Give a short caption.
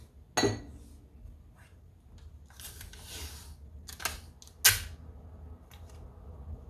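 Desk handling sounds from an instant-film print and a desktop tape dispenser: a few sharp clicks and taps.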